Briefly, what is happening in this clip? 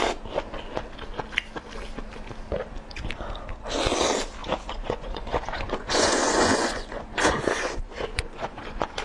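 Close-miked eating: several long slurps of noodles, with wet chewing, biting and lip-smacking between them.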